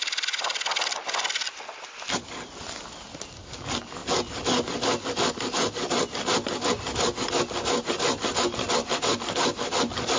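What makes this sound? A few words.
hand saw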